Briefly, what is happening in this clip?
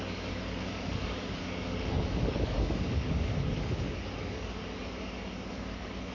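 DE10 diesel-hydraulic locomotive idling at a standstill, a steady engine hum.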